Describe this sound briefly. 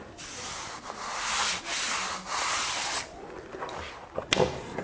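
Thin wooden spacer sticks being pulled out and knocking together, with a thin oak veneer sheet brushing over the glued panel.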